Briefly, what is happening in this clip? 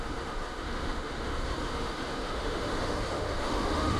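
A car being driven, its engine and road noise making a steady loud rumble.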